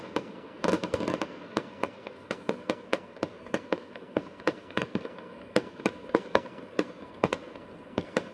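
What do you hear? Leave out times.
Aerial fireworks going off in quick succession.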